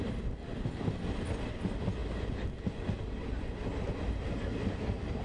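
Passenger train running at speed, heard from inside a coach: a loud, steady rumble of wheels on the track with irregular low knocks.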